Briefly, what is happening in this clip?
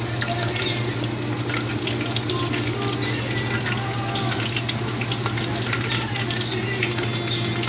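Corn tortillas deep-frying in a wide pan of hot oil: a steady sizzle made of many small crackles and pops, with a few louder clicks along the way, over a constant low hum.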